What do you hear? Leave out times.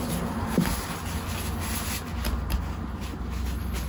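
Baby kitten suckling formula milk from a nursing bottle: faint wet sucking and smacking clicks.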